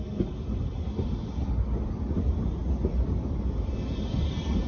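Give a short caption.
Tram passing close by: a low rumble of steel wheels on the rails and its running gear, growing louder as it goes by.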